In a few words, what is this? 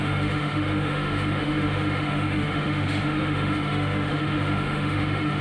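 refrigerator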